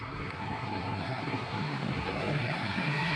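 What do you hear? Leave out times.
CC206 diesel-electric locomotive approaching with its train: the engine and wheels on the rails make a rumble that grows steadily louder as it nears.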